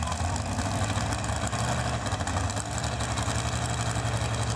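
Pulling pickup truck's engine running steadily at idle, a loud, even low engine note with no revving.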